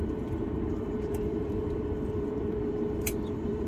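Steady cabin noise of a Boeing 737 MAX 8 airliner at its stand: a deep rumble with a constant hum, and two short clicks about two seconds apart.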